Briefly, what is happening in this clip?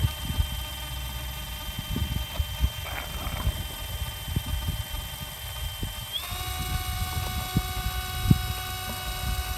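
Radio-controlled Cat 785 haul truck model's electric motors whining steadily.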